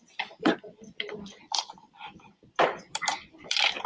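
Irregular clicks and taps, a dozen or so at uneven spacing, the loudest about two-thirds of a second in.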